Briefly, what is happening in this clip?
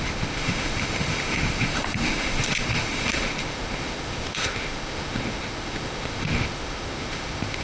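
Honeybees buzzing around an open hive, with several sharp clicks and knocks of a metal hive tool against the wooden box and frames.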